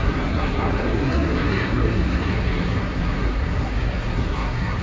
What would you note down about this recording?
Forthcoming when it rains, Because the people in the park began to leave and escape the rain, Binaural recordings, Sony PCM D50 + Soundman OKM II